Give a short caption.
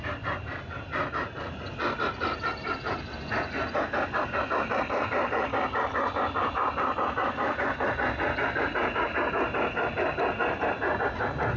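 A 1:20.3-scale model steam train rolling along aluminium rails.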